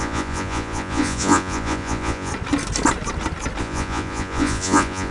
Static engine ... pre WW1 Amanco open crank hit and miss general machine ... used to power farm machinery or as a water pump ...